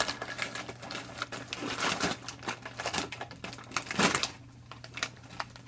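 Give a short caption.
Plastic packaging crinkling and rustling as a mailer bag is worked open by hand and a squishy in its sealed plastic bag is pulled out: a run of irregular crackles.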